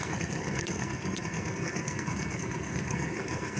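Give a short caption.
A boat's outboard motor idling steadily, with a few faint sharp clicks over it.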